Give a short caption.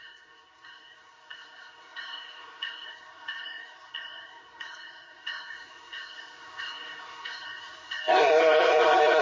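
MBTA commuter train approaching and passing.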